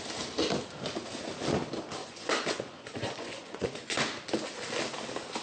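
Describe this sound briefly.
Packaging of a boxed Blu-ray gift set crinkling, rustling and tearing in irregular bursts with a few sharper cracks as it is forced open with some difficulty.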